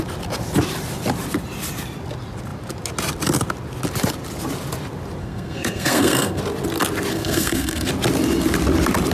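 Utility knife slitting the packing tape on a cardboard box, then the box's flaps pulled open and rustled: scattered clicks and scrapes, with a sharp snap about seven seconds in.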